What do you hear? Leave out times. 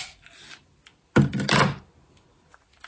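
Scissors snipping and crunching through a crab leg's shell.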